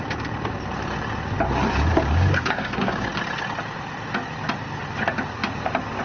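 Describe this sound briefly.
Tractor backhoe's engine running steadily while the boom and bucket work, with scattered clanks and crunches of sheet metal as a wrecked van is crushed.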